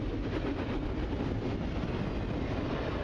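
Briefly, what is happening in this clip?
Double-stack intermodal well cars of a CN freight train rolling past close by: steady steel-wheel-on-rail noise with repeated clicks of the wheels over the rail joints.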